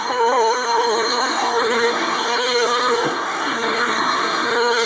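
Backpack vacuum cleaner running steadily: a constant rush of air with a steady motor hum.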